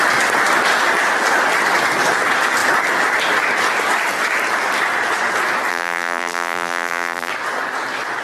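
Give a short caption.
Congregation applauding steadily.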